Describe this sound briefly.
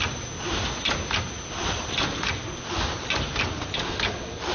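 Plastic bag-making machinery running.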